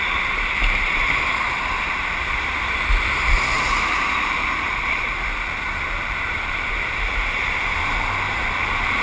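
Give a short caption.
Steady wind and rolling road noise on a bicycle-borne camera's microphone while riding along a city street.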